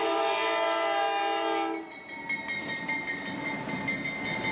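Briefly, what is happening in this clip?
Norfolk Southern GE D9-44CW diesel locomotive (16-cylinder GE 7FDL engine) running light.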